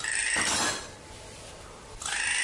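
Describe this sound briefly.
A drongo calling over and over.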